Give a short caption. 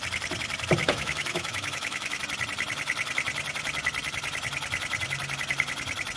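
Model single-acting steam engine with a spherical piston and oscillating valve running fast on steam: a rapid, even chuffing and mechanical clatter.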